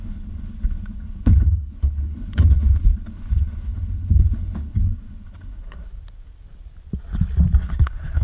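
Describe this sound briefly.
Steady low hum aboard an aluminium fishing boat, broken by repeated knocks and thumps as a landed northern pike is netted and handled in the boat.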